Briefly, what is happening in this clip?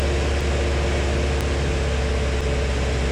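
Single-engine light aircraft's piston engine and propeller heard from inside the cockpit as a steady low drone during the final approach and landing. The pitch shifts slightly a few times as power is adjusted.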